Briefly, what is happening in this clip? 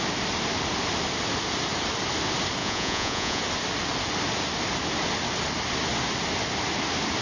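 The Spokane River, near flood stage, pouring over a dam spillway into churning white water: a loud, steady rush of falling water.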